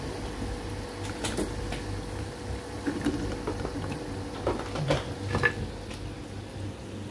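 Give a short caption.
Urad dal vadai frying in hot oil with a soft, steady sizzle over a faint hum, and a perforated steel skimmer clinking against the steel kadai now and then as the fried vadai are strained out.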